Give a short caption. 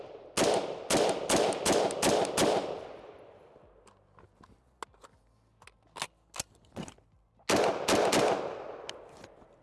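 Semi-automatic gunfire from a Daniel Defense DD4 M4A1 RIII, a 14.5-inch 5.56 mm AR-15 rifle: a quick string of about seven shots.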